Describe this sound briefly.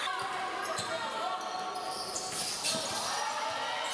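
Live basketball game in a large indoor gym: the ball bouncing on the hard court amid players and spectators calling out, with the hall echoing.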